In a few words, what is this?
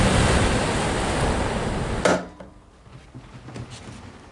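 sound effect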